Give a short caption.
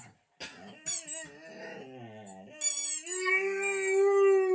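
A Vizsla howling at its squeaky toy: a rubber squeaker squeaks several times in short high bursts while the dog cries in falling pitches.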